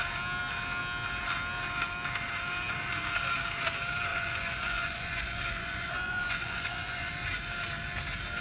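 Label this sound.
fabric shaver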